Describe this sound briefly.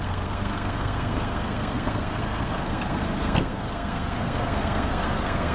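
Coach engines running at low revs: a steady low drone under street noise.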